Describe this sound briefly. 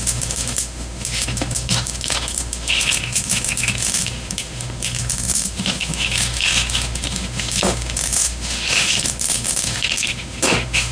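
Small neodymium magnetic balls clicking, clattering and scraping against each other as they are pried apart and snapped into chains by hand.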